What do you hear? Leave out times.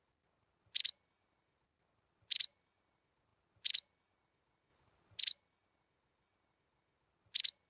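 White wagtail calling.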